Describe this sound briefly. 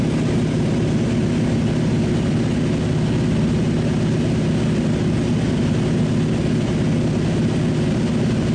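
Seaplane's propeller engine in steady cruise, heard from inside the cabin: an unchanging low drone over a wash of hiss.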